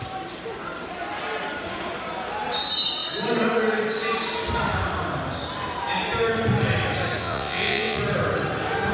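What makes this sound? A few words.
whistle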